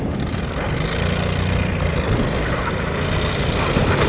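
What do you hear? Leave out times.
Argo Avenger eight-wheeled amphibious UTV running, its engine humming as it drives off a gravel bar into a river.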